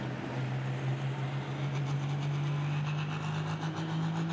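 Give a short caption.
Pro Stock John Deere 8410 pulling tractor's turbocharged diesel engine under full load pulling the sled.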